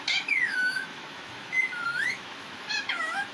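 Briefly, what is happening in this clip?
A young Indian parakeet screaming.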